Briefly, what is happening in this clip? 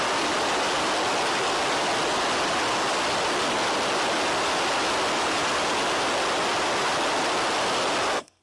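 A jet engine running with its afterburner lit on a test stand: a loud, steady rush of noise spread across all pitches.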